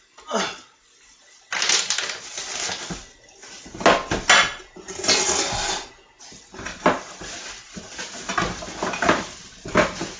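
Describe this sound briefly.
Metal pots and pans clattering and knocking, with utensils clinking, as cookware is rummaged through and handled.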